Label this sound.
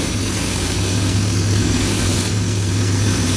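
belt grinder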